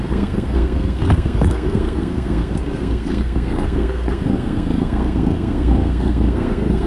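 Kitten purring steadily and low while its chin is stroked, with a couple of faint clicks about one and a half seconds in.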